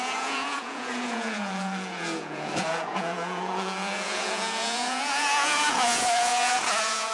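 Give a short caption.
Sports-prototype racing car's engine at full throttle.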